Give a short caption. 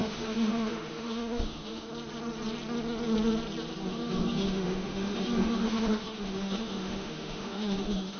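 A honeybee hive buzzing: a dense, steady drone of many bees' wingbeats, with overlapping hums that waver slightly in pitch.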